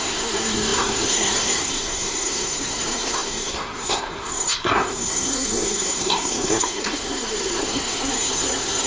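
Steady workshop hiss with a few faint, light metal clicks as the steel tongs and a centre punch are handled on a steel bench, and a slightly sharper tap at the very end.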